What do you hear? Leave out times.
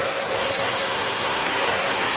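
Bosch BGS21X320 bagless canister vacuum cleaner running steadily with a whine, its bare hose end sucking at fabric on the floor, with a few brief knocks.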